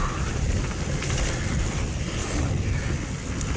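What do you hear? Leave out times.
Wind rushing over the camera's microphone as a mountain bike runs fast down a wet gravel trail, with a steady tyre rumble and scattered knocks from the bike over bumps.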